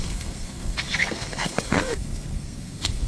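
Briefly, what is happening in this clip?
Handling noise from gloved hands and winter clothing working a small ice-fishing rod and reel: scattered rustles, clicks and short squeaks.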